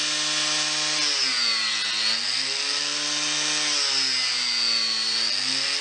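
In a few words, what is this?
angle grinder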